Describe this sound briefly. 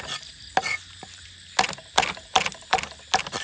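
Cleaver chopping boiled cow's skin on a thick wooden chopping board.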